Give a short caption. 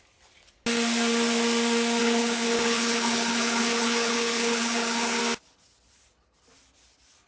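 Festool random-orbit sander running on a wooden box side.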